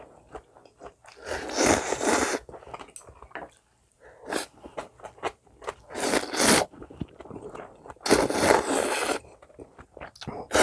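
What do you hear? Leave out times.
Close-miked chewing of a mouthful of soft noodles, with small wet mouth clicks.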